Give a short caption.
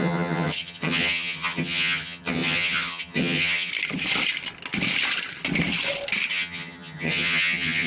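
Expanded-clay pellets clattering and scraping against a metal pan as they are tipped in and stirred through melted sulfur, in a string of rattling bursts with short pauses between.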